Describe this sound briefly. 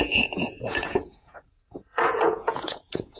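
A spoon clinking and scraping against a ceramic bowl as soft cooked pumpkin is cut into pieces, with a few sharp clinks.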